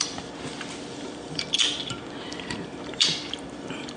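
Close-miked eating of a seafood boil: chewing and wet mouth noises, with three sharp clicks spaced about a second and a half apart.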